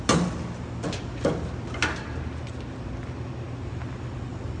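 Kitchen equipment being handled: four knocks and clatters, the first and loudest just after the start and the rest within the next two seconds, over a steady low hum.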